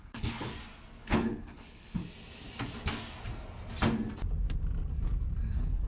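Compressed air hissing in long bursts, with a few sharp knocks, at a tyre-repair shop. About four seconds in it gives way to a car's steady low engine and road rumble heard from inside the cabin.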